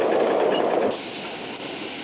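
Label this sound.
steam locomotive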